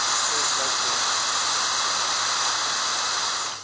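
Loud, steady hiss of compressed air blown into a Delphi DP200 diesel injection pump to raise its internal pump pressure, moving the torque-control levers. It cuts off near the end.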